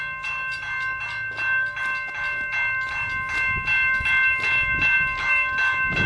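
Railroad crossing warning bell ringing in rapid, even strokes as coal hopper cars roll past on the rails. A low rumble swells near the end.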